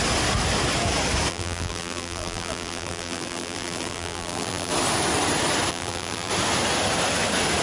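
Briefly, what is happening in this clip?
Steady rush of fast-flowing water, with a few brief low thumps.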